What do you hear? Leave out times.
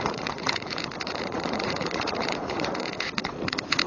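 Mountain bike rattling and clattering over a rocky, stony trail at speed, with a constant rough rush of tyre and riding noise and many sharp knocks.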